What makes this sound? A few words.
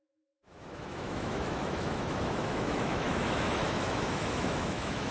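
ocean waves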